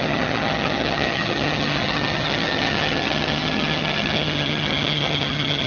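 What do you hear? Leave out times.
Antonov An-225 Mriya's six D-18T turbofan engines at takeoff power as the aircraft lifts off and climbs past.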